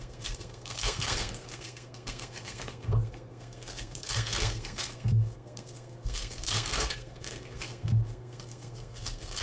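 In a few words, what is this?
card pack wrapper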